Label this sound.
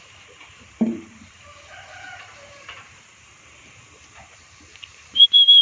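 whistle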